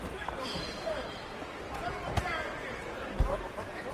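Boxing gloves landing on a fighter at close range in the corner: scattered punch thuds, with a sharp smack about two and a half seconds in and the loudest, a deep thud, about a second later. Voices from the crowd and corners shout under it.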